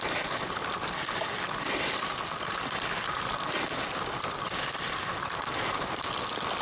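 Bicycle tyres rolling over a gravel towpath: a faint, even crackle with scattered small ticks of grit.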